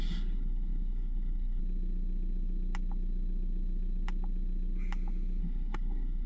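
Renault Megane's K9K 1.5 dCi diesel engine idling steadily at about 900 rpm. From about three seconds in, a few sharp clicks, some in quick pairs, from the diagnostic scanner's buttons as the live-data list is scrolled down.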